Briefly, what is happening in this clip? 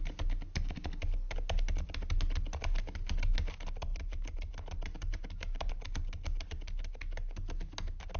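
Continuous typing on a mechanical keyboard, a rapid run of key presses.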